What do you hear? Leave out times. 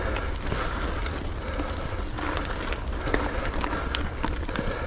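Mountain bike riding over dirt singletrack.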